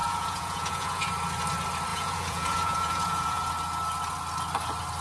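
Massey Ferguson 8S.265 tractor's six-cylinder diesel running steadily under load as it pulls a cultivator through ploughed soil, heard through the open cab window, with a steady high whine over the engine note.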